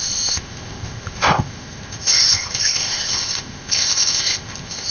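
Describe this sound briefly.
A thin metal pick scraping the belt groove of a Sony WM-FX811 cassette Walkman's spinning pulley, to clean it while the mechanism runs, in short raspy strokes with pauses between them.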